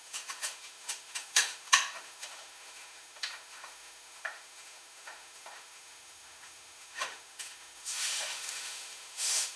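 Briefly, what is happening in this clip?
Irregular small metal clicks and scrapes as exhaust bolts are handled and threaded by hand into a riding-mower engine.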